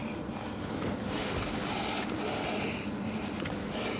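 Hands sliding and pressing over sheets of sapele veneer, a soft rustling rub that comes and goes, with a couple of light clicks.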